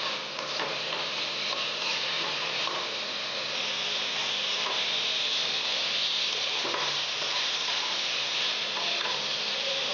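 A spatula stirs fried potatoes and pointed gourd through a masala gravy in a wok, over a steady sizzle, with a few faint scrapes of the spatula against the pan.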